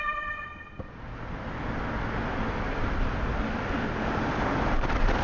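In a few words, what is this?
siren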